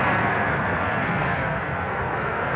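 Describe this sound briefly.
Boeing 747-400D airliner's four jet engines running during the landing rollout.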